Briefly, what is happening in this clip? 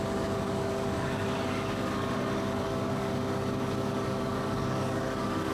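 Steady machine hum from a CNC machining centre cell, a constant drone with two steady tones and no cutting or impacts.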